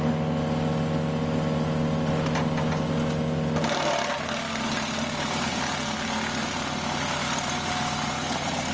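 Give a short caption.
Woodland Mills WC88 PTO wood chipper, driven by the tractor, running steadily.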